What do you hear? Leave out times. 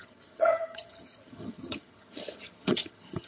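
Eating sounds from a balut mukbang: smacking and chewing clicks. Several short, high-pitched yips from a dog come in between.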